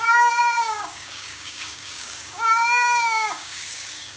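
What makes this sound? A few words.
cat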